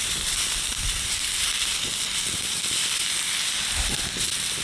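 Fillet steaks, sweet potato and onion sizzling in a frying pan over a campfire: a steady hiss with a few pops and crackles.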